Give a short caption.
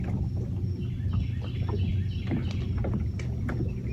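Small waves lapping and slapping against a boat hull in scattered short strokes, over a steady low hum.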